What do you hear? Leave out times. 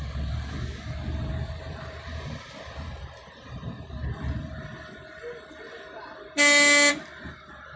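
Driving noise inside a car's cabin.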